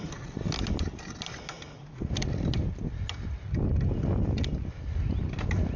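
Mountain bike rolling along a paved trail: a low, uneven rumble of tyres and wind on the microphone, with scattered sharp clicks and rattles from the bike at irregular intervals.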